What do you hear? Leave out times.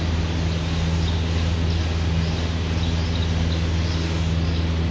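Steady low electric machine hum.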